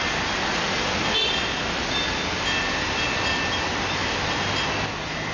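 Russian Orthodox church bells ringing from the cathedral bell tower, several bells struck in turn at different pitches, each tone hanging and fading, over a steady rush of street traffic.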